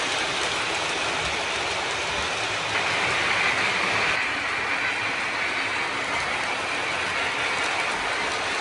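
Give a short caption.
Lionel O scale model trains running on the layout, a Santa Fe 0-6-0 steam switcher with boxcars and the Hogwarts Express: a steady rolling of wheels and motors on the track, with a few brief louder moments.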